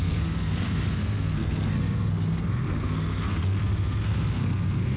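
Off-road truck engine running steadily at an even, unchanging pitch.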